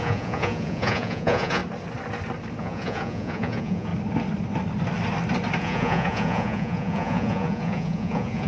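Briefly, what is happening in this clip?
JCB backhoe loader's diesel engine running steadily under load.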